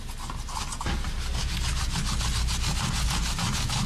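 Rapid back-and-forth rubbing strokes on a chased silver plate, working in polishing paste to bring up the shine after sanding. The strokes start about a second in and repeat several times a second.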